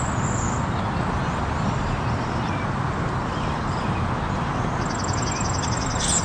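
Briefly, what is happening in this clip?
Birds singing repeated high phrases and trills over a steady outdoor hiss.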